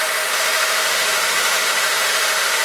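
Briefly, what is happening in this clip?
Milling machine running with a roughing shell mill cutting a steel bar on power feed: a steady machining whir with a constant tone.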